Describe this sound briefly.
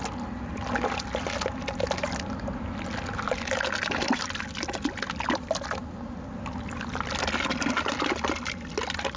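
Hands sloshing and swishing wet sand through muddy, foamy water in a plastic tub.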